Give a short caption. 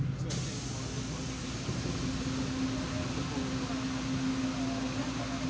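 Inside a stopped LRT-2 railcar: a steady rush of air and a low hum from the car's onboard equipment.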